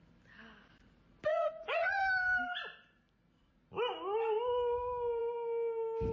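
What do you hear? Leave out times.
A husky howling.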